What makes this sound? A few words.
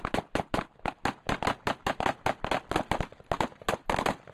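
rifle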